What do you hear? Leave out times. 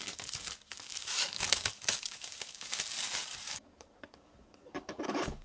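Plastic wrap being torn off a sealed MacBook Air box.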